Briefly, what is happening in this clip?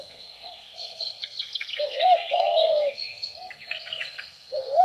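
Birdsong.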